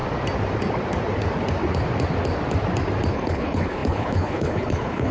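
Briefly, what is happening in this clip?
Stones clicking and knocking together as they are handled at a creek's edge.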